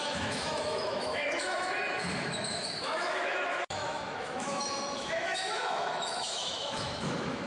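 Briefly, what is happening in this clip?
Live game sound in a large, echoing gym: a basketball bouncing on the hardwood under indistinct shouting from players and spectators.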